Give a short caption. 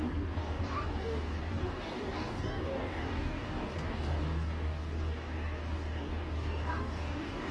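Inside a moving Roosevelt Island Tramway cabin: a steady low hum with passengers' voices, children's among them, talking and calling in the background.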